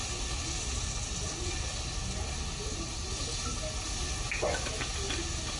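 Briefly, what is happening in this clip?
Steady sizzling of onions frying in oil in a steel pot on the hob.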